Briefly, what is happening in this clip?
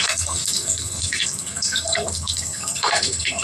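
Hot oil sizzling in an aluminium kadhai after frying chicken pakoda, with a steady hiss and many small crackles and pops.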